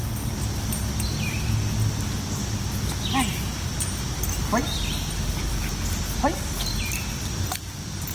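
A five-month-old German Shepherd puppy on a leash whining and yelping in short cries, a few times. Behind it is a steady, high insect drone.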